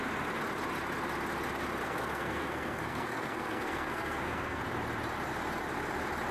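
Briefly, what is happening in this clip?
Tatra 162 prototype truck's diesel engine idling steadily.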